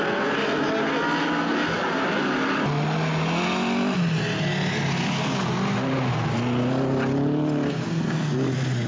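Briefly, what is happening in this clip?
Several bilcross cars' engines running at high revs, their pitch rising and falling as they accelerate and lift through corners.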